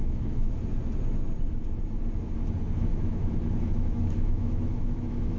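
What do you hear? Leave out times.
Concrete mixer truck's diesel engine and road noise heard from inside the cab while driving, a loud steady rumble.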